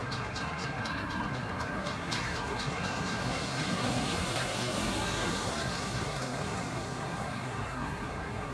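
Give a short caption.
Railroad grade-crossing bells ringing in a steady rhythm over the low rumble of an approaching train.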